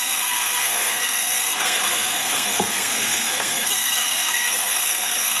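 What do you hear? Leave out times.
Sawmill band saw running and cutting lengthwise through a sengon log, a steady high-pitched noise of the blade in the wood, with a few light knocks from the log being handled.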